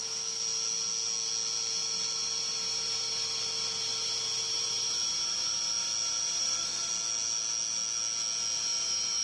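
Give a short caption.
CNC milling machine cutting aluminium: a 10 mm flat end mill spinning at 7000 rpm on an outside contour pass, giving a steady high-pitched whine over a flood-coolant hiss.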